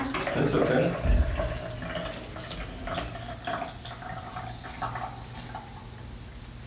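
Water being poured from a container into a small bottle of sand and clay sediment, a faint steady trickle as the bottle fills, with a low thump about one and a half seconds in.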